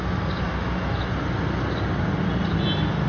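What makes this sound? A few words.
vehicle engine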